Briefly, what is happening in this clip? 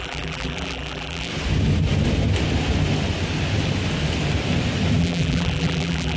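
Steady rain falling.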